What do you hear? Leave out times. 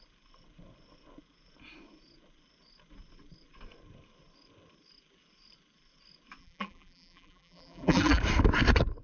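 Crickets chirping in a steady, quick repeating pulse, over soft handling and rustling sounds.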